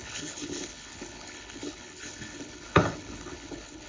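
Diced sausage, green pepper and onion sizzling in a frying pan, with a couple of sharp knocks, the loudest about three seconds in.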